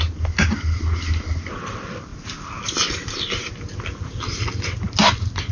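Someone eating stew: quiet chewing, with a fork clicking and scraping in the bowl. The sharpest clink comes about five seconds in.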